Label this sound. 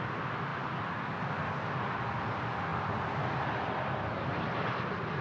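jet engine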